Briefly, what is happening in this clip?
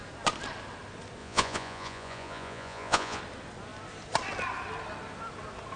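Badminton rally.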